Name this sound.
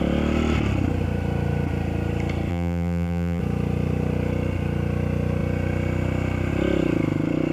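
dirt bike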